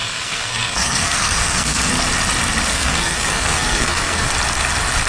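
Pork fillets and bacon sizzling in rendered fat in a cast-iron skillet: a steady crackling hiss that grows louder about half a second in.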